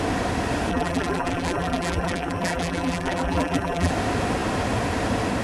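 Chevy Impala's AC blower pushing air out of the centre dash vent in a loud, steady rush, with the engine held at raised revs.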